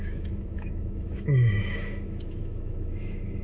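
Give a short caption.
A man eating tortilla chips with guacamole.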